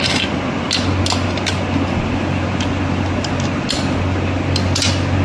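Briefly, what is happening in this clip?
Scattered metallic clicks and clinks of small gearbox parts being handled as the Norton Commando's gear-shift mechanism is dismantled, the spring unhooked and the shaft drawn out.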